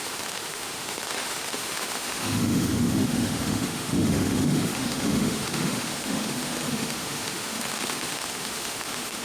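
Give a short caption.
Heavy rain falling, a steady hiss of rain on the wet road.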